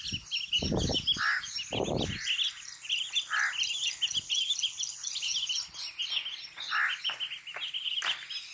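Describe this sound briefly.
A flock of ducklings peeping: a dense, continuous chatter of short high chirps.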